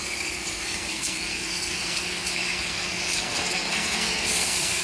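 Steady hum of a running powered roller conveyor line and factory machinery, with a faint click about a second in.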